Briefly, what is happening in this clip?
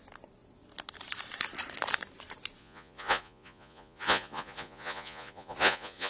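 Foil trading-card pack wrapper crinkled and torn open by hand.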